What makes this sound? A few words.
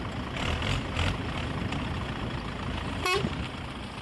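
tractor engine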